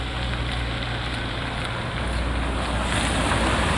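Steady outdoor street ambience: a low rumble with an even hiss over it, wind on the microphone, growing slightly louder toward the end.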